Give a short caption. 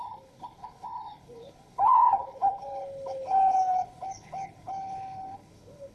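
Bangkok-line zebra dove (perkutut) cooing.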